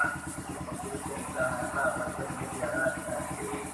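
A small engine running steadily at idle, a fast, even low throb under soft, intermittent speech.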